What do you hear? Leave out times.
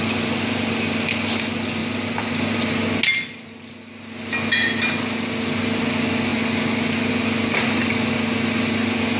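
HFU-3A hydraulic underground core drilling rig running with a loud, steady hum, with scattered metallic clinks and knocks of tools and rods against the rig.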